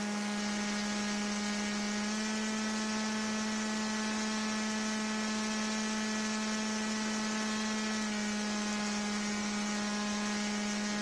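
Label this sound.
paramotor engine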